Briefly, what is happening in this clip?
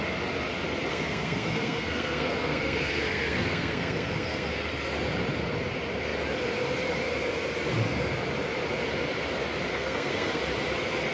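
Electric go-karts running on an indoor track: a steady motor whine with tyre noise that swells and fades as karts pass.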